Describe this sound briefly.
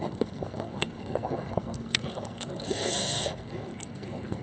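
Close-miked chewing and mouth sounds of a person eating rice and spicy chicken feet by hand, with small wet clicks and crunches throughout.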